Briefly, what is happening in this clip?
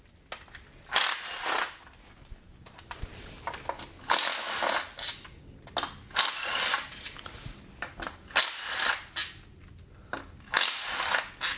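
Cordless power ratchet running in repeated short bursts, spinning out the automatic transmission oil pan bolts one after another.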